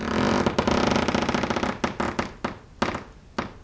Sound effects > Objects / House appliances
Creaking Floorboards 13 Long Slow
Floorboards creaking, hopefully for use in games, videos, pack of 18.